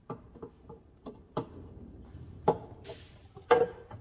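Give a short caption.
Irregular knocks and clunks of a metal intake pipe and its hose being worked loose and lifted out of an engine bay.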